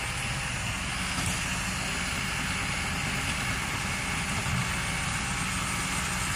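Kobelco SK200-10 excavator's diesel engine running steadily at low revs, with two short knocks, one about one and a half seconds in and another near five seconds.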